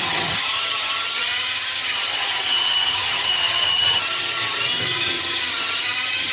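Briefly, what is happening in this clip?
Angle grinder with a sanding disc grinding and shaping a curved wooden stair piece, its motor whine dipping and recovering in pitch as it bites into the wood.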